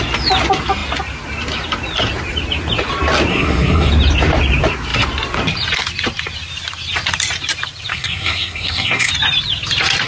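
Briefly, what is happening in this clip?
Rustling and sharp clicks of plastic mesh netting and thin tie wire being handled as the net is fastened over a bamboo wall, with chickens clucking now and then.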